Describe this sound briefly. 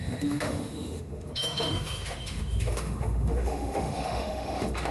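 Reverse vending machine taking in plastic bottles one at a time: a short beep.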